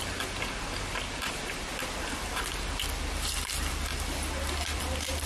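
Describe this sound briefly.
Close-miked chewing with many small, sharp crunches, as crispy grilled frog is eaten with sticky rice.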